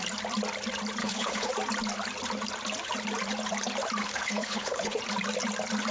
Differdange, Luxembourg - Water flowing
Into the underground ore mine, sound of water flowing in a tube.
16 April 2017